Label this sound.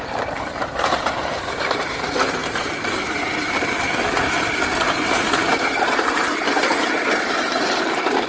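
toy lawnmower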